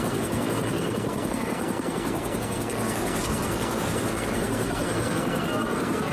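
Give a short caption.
Helicopter overhead.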